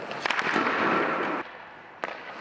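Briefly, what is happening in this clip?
Ice hockey shooting practice: irregular sharp cracks of pucks struck by sticks and hitting goalie pads, boards and posts, mixed with the hiss and scrape of skate blades digging into the ice.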